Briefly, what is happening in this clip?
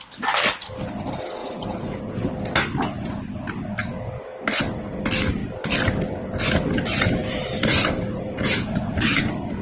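Metal hand tools clicking, clinking and scraping on a Honda C90's aluminium cylinder head: a ring spanner and locking pliers working a valve tappet adjuster lock nut while the valve clearance is set with feeler gauges.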